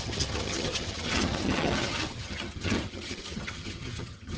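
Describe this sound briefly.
Crawling through a low, rubble-strewn tunnel entrance: loose gravel and stones scraping and crunching, with rubbing and knocks close to the microphone that make a steady rumble.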